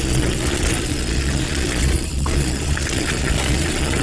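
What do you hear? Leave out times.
Mountain bike rolling over a dirt trail, a steady low rumble from the tyres and the ride.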